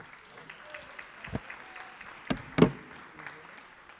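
Audience applause, thinning out toward the end, with a few louder knocks in the second half.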